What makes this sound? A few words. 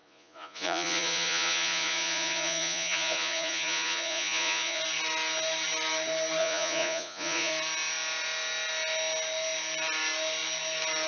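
stick blender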